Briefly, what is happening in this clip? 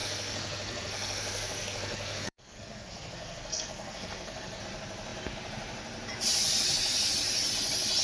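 Compressed-air paint spray gun hissing steadily over a low hum.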